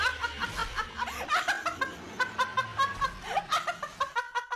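A woman laughing loudly and hard, a high-pitched run of short repeated bursts that comes faster near the end.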